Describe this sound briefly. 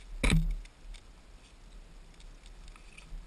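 Low wind rumble on the microphone.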